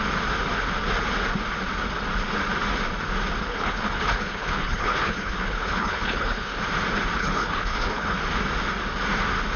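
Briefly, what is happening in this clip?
Motorcycle riding at highway speed: a steady rush of wind and road noise on the camera's microphone, with the engine underneath, and no change throughout.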